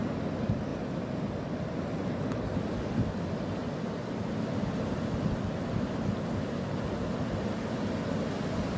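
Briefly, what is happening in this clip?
Floodwater rushing across a road in a steady roar, with wind buffeting the microphone.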